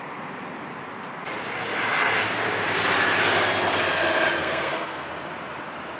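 A vehicle passing by: a rushing sound that swells from about a second in and fades out about four and a half seconds in, with a faint whine that drops a little in pitch as it goes. It sits over a steady background hum.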